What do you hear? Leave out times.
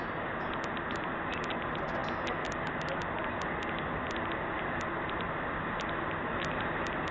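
Steady running noise of a rubber-tyred Montreal metro train, heard from inside the passenger car: an even rumble and hiss with no break.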